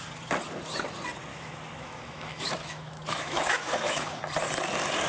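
Radio-controlled monster truck landing hard and tumbling on concrete: sharp knocks of the chassis and tires striking the pavement about half a second and a second in, and again a little later. A longer rush of scraping and clattering follows in the second half as it rolls over and over.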